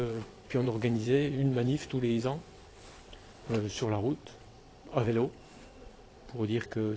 L'association BALLAST - Cornimont, France
L'association BALLAST, créée en 1993, a rendu possible, par de multiples actions, la transformation en Voie Verte de l'ancienne voie ferrée Remiremont-Cornimont dans la vallée de la Moselotte. Devenue réalité en 1999, cette Voie Verte est aujourd'hui gérée par un syndicat intercommunal
22 October, ~11:00